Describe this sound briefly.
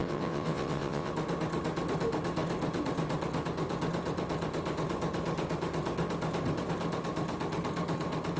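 CNY portable computerised embroidery machine stitching a design at speed: a fast, even run of needle strokes over a steady motor whine. It runs smoothly, with the upper thread no longer breaking after repair.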